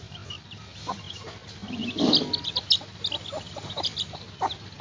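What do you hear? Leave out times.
Aseel chicks peeping continuously in short, high cheeps while they peck at grain, with scattered light taps and a few low clucks from an Aseel hen.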